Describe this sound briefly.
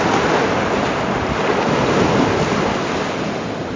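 Small sea waves breaking and washing up a sandy beach.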